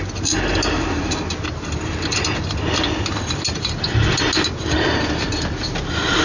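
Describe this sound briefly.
Light, scattered metallic clicks and clinks: steel washers being placed over a moped engine's cylinder-head studs with a telescopic magnetic pickup tool, tapping against the studs and the aluminium cooling fins.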